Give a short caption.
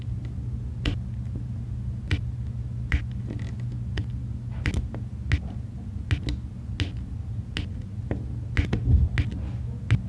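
Round resin diamond-painting drills being pressed one by one onto the adhesive canvas with a drill pen.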